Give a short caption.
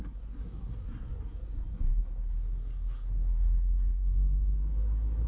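Heavy truck's diesel engine heard from inside the cab, a deep, loud, steady rumble.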